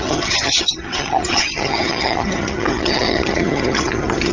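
Nearly quiet room with a few faint, scattered clicks and taps: a dog nosing a clear plastic treat-dispensing ball with treats inside.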